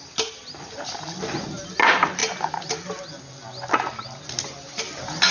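Scattered sharp knocks and clanks of work on a building site, a few seconds apart, the loudest about two seconds in. Birds chirp faintly in the background.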